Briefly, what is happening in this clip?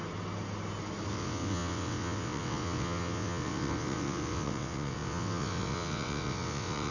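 Large diesel engine of a Cat 390F hydraulic excavator running steadily as a constant low drone while the machine digs and loads.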